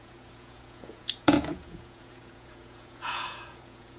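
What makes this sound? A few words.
cup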